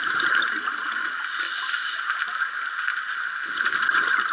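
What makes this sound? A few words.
scuba bubbles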